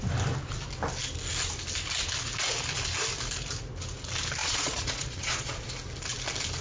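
Foil wrapper of a trading-card pack crinkling and crackling irregularly as hands handle it.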